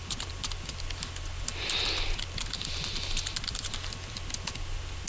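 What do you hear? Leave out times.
Computer keyboard typing: irregular keystroke clicks throughout as a line of code is entered.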